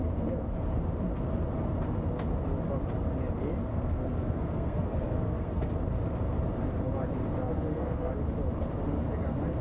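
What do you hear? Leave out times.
Steady engine and road noise inside a coach bus's cab while it cruises at highway speed, a constant low rumble with no breaks.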